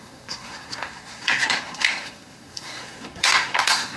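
Fingers pressing on a thin aluminium foil pie dish, making scattered sharp crinkles and taps: a few around the middle and a quick cluster near the end.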